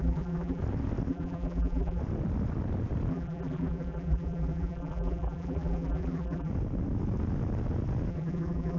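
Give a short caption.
Mercury Racing 400R outboard on a bass boat accelerating hard from low speed up to high speed.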